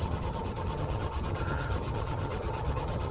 Sound effects > Objects / House appliances
FOLYMisc-Blue Snowball Microphone Eraser, Erasing Nicholas Judy TDC
An eraser erasing.
Blue-brand, Blue-Snowball, erase, eraser, foley